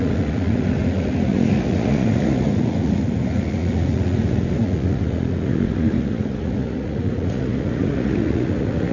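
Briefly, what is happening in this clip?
Motor vehicle engine running steadily under way, its pitch shifting now and then.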